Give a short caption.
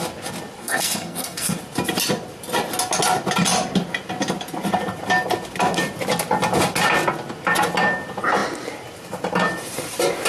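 Light metal clinks, taps and rattles of a stovepipe damper's plate, rod and the sheet-metal 6-inch stovepipe being handled and fitted together.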